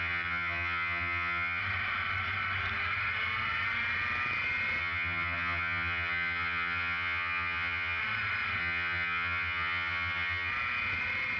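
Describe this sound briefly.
Non-wing sprint car's V8 engine at racing speed, heard on board.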